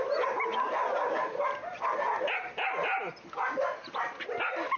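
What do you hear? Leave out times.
Several young dogs yapping and whining together, many short overlapping high calls with no break.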